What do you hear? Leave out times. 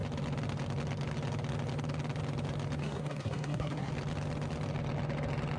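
Vehicle engine running with a steady, even drone, broken by several abrupt changes in the sound as the footage cuts between cameras.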